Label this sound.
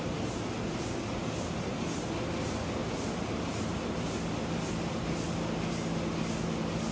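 diesel engine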